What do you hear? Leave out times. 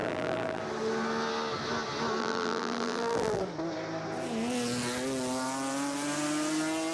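BMW E36 M3 hillclimb race car's 3.2-litre S54 straight-six engine run hard, its pitch climbing through each gear and dropping sharply at the shifts and lifts for corners.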